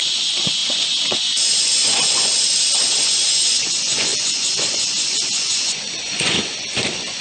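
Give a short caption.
A rainforest insect chorus keeps up a steady high-pitched drone whose layers shift abruptly a few times. Over it come a few sharp knocks or cracks.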